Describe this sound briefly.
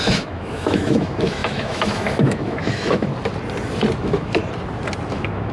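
Irregular clicks and knocks of hand tools and intake parts being handled during a cold air intake install.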